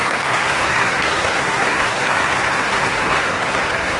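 Audience applauding: many hands clapping in a steady wash that eases slightly near the end.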